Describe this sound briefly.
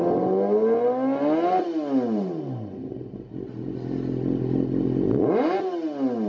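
Kawasaki Z800's inline-four engine through a Lextek GP1 slip-on silencer, idling and blipped on the throttle.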